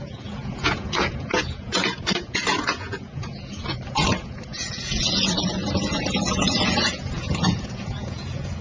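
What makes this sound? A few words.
cooking utensil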